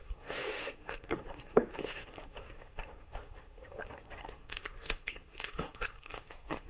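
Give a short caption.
A person biting and chewing braised meat close to the microphone.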